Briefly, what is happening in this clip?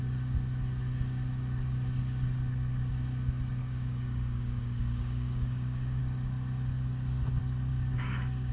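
Outboard motor of a Zodiac inflatable boat running steadily at cruising speed, a constant low hum.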